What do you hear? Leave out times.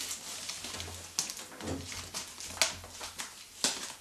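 Irregular scraping and scuffing of a plush toy and hands rubbing against a taped cardboard box.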